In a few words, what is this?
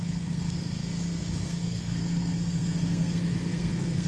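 vehicle engine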